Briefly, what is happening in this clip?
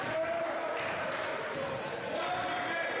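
Basketball being dribbled on a hardwood gym floor during live play, with the voices of players and spectators echoing around the gym.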